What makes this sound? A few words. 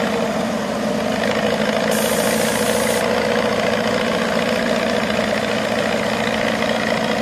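tractor engine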